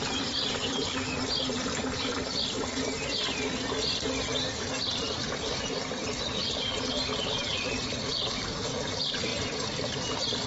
La Combe-de-Lancey, France - le hameau de la chapelle séveille doucement
face à l’église à proximité du lavoir.
Les coqs du hameau en appellent au réveil de tous
facing the church near the laundry.
The roosters of the hamlet call for the awakening of all
22 April 2019